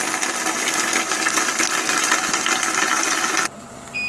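A steady hissing noise, which stops suddenly about three and a half seconds in. Then the Antunes Egg Station Mini's cook timer beeps once, a high steady tone, signalling that the 2 minute 30 second egg cycle is done.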